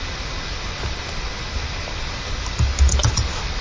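A few keystrokes on a computer keyboard about three seconds in, over a faint steady room hiss.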